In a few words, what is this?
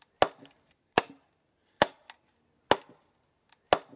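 wood splitting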